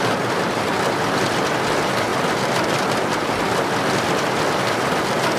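Steady rain: a faint, even hiss of falling rain.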